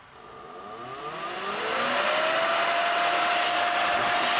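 Powerful 12-volt, 200 CFM fan spinning up from a standstill, its whine rising in pitch and its rush of air growing louder over about two and a half seconds. It then runs steadily at full speed with a steady whine.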